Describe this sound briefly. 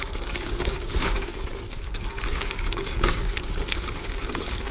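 Mountain bike rattling and clattering over a rocky trail, with sharp knocks as the tires strike rocks.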